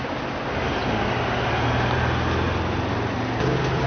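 Steady background rumble and hiss like road traffic, with a low engine hum that grows louder about a second in and eases off near the end.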